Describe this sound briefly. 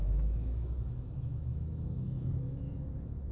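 Low, steady car-cabin rumble from a Toyota Corolla waiting in traffic.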